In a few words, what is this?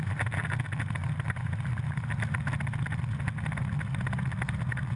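snowmobile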